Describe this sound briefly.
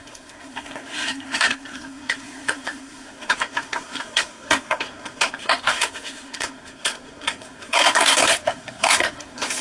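Scattered clicks, taps and knocks of flat-pack furniture panels and small metal hardware being handled on a table during cabinet assembly.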